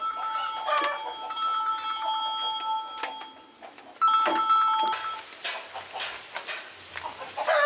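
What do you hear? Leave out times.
Chickens clucking.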